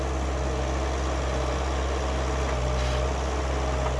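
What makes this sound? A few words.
skid steer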